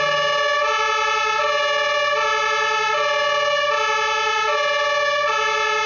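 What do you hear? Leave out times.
A fire engine's two-tone siren (Martinshorn) sounding continuously, switching back and forth between a high and a low tone.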